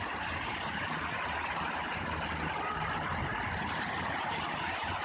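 Thunderstorm ambience: a steady hiss with a low, rolling rumble of thunder that swells about three seconds in.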